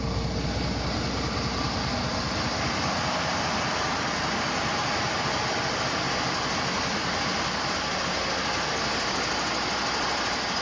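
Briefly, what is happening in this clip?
2019 International A26 12.4-litre inline-six diesel starting on a test stand.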